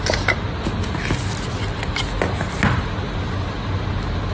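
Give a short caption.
Unboxing handling noise: a paper manual, cardboard box and charging cable being handled.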